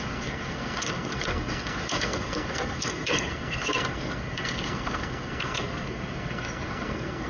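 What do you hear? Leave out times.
Irregular clicks and light taps of SATA cables and their plastic connectors being handled and pushed into place against the steel chassis of a desktop PC case, some coming in quick clusters.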